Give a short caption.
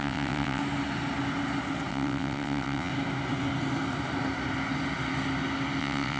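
Claas self-propelled forage harvester and the tractors hauling beside it running under load while chopping maize.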